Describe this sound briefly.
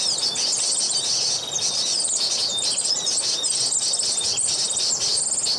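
A bird-call lure recording played loudly through a speaker to draw wild birds to the lime sticks.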